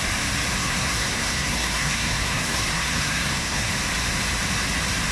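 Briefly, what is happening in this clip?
Small waterfalls and cascades splashing over rocks into a pool: a steady rush of falling water.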